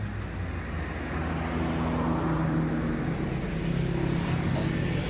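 An engine or motor running steadily: a low pitched hum under a broad hiss, growing a little louder about a second in.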